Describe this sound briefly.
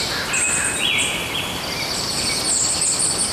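Woodland birdsong: several small birds repeating short, high chirps and trills that overlap one another over a faint steady outdoor background.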